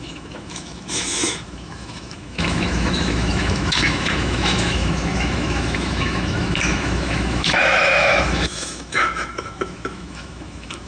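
A man slurping a mouthful of spicy instant noodles, then chewing with wet mouth clicks and smacks. About seven seconds in he lets out a hard hiss of breath through pursed lips against the chili burn.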